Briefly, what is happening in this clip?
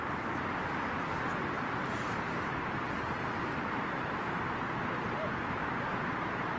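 Steady roar of road traffic, a continuous even rushing with no engine note standing out.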